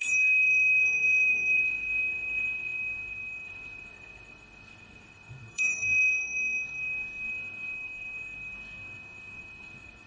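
A pair of tingsha cymbals struck together twice, about five and a half seconds apart, each strike leaving a long high ringing tone that fades slowly with a wavering level. They are rung to clear the energy before a tarot reading.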